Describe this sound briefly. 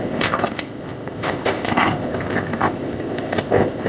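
Green plastic food container being handled and closed: irregular clicks and knocks as the plastic lid is set on and pressed down, with light clatter of the utensils inside.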